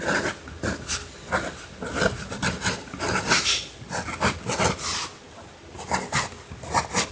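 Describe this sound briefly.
A Micron fine-liner pen writing on paper: quick scratchy strokes of the pen tip in bursts as words are formed, with short pauses between words.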